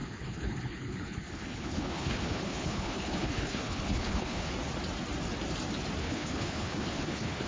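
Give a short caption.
Rain falling steadily on puddled concrete and wet leaves.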